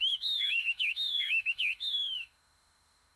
Hong Kong Trail Sec., Hong Kong - H021 Distance Post
The twenty-first distance post in HK Trail, located at the Southeast of Chi Fu Valley. Rarely closely recorded the duet of Chinese hwamei; You may also hear the busy traffic of Pokfualm Road in the open view.
港島徑第二十一個標距柱，位於置富山谷東南方。罕有地超近距離錄到野生畫眉的雙唱口; 由於位置開揚，也能聽到薄扶林道繁忙的交通。
#Bird, #Cicada